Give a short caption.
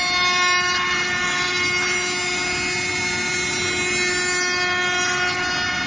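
Five-axis CNC wood router running: its spindle gives a steady high-pitched whine made of several held tones over a constant mechanical noise while the head works around wooden furniture parts.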